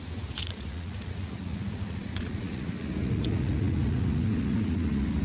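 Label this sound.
vehicle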